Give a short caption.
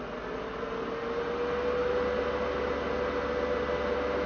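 The HP Compaq dc7800 USDT's cooling fan whirs faintly and speeds up in steps as its idle speed is raised in the BIOS. Its hum rises in pitch and grows louder.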